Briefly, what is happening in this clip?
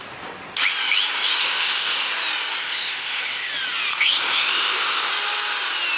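Old Bosch corded electric impact wrench running free with no load, its motor whine rising and falling again and again as the trigger is squeezed and eased.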